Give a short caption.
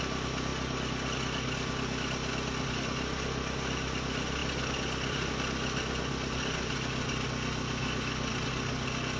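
Scooter engine idling while carbon-cleaning liquid is drawn into it through a syringe pushed into an engine hose.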